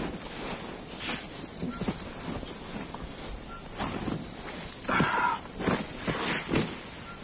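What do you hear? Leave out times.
Night insects trilling in one steady, high-pitched unbroken drone, with brief rustles of bedding now and then as people move in the tent.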